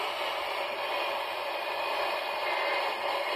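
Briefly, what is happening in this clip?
Steady static hiss from an Eton hand-crank emergency radio tuned to a weakly received FM station, with no clear programme coming through. The owner blames the radio's antenna for the poor reception.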